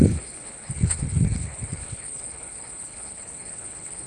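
Steady high-pitched insect chorus with a few low rumbling thumps near the start and again about a second in.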